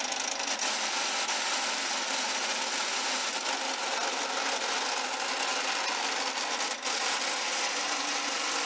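John Deere STX30 lawn tractor running and driving, with a harsh grinding from the drivetrain that the owner thinks is a failing transmission, or something stuck so it won't shift into gear. Near the end the grinding drops away, leaving the engine running steadily.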